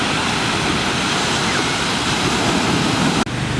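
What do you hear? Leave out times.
Ocean surf breaking on a beach, a steady rushing noise.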